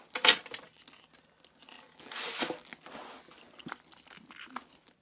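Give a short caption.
Rustling and scraping as a Michael Kors handbag is handled.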